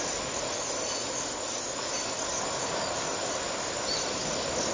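Steady high-pitched trilling of insects, with an even wash of sea surf beneath it and a few faint short bird chirps.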